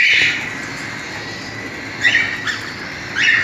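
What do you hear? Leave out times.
Cockatiels calling: raspy squawks and chirps come thick and nearly nonstop for the first two-thirds.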